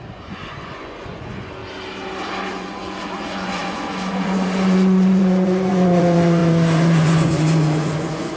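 Short SC-7 Skyvan's twin turboprop engines and propellers droning in a low flypast. The sound grows louder as the aircraft approaches, is loudest as it passes overhead, and its pitch falls as it goes by.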